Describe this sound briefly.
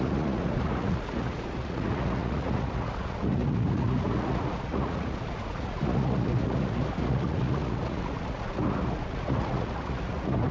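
Muffled, rumbling noise on an old archival film soundtrack, with no clear single source.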